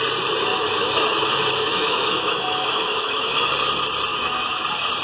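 Hydraulic pump of a scale RC wheel loader running with a steady whirring hiss as the loader raises its bucket.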